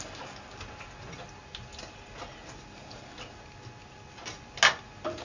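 Metal spoon lightly clinking and scraping against a metal roasting tray as the pan sauce is spooned over a meat roll, with a sharper clink about four and a half seconds in.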